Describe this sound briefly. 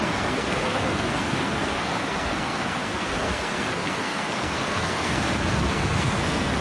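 Small surf breaking and washing over the shallows.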